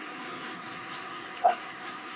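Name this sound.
paintbrush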